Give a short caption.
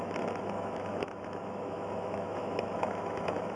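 Steady machine hum with several tones, from the isolator's ventilation fan, with a few light clicks and knocks as the glove-port rings and plastic sleeve are handled.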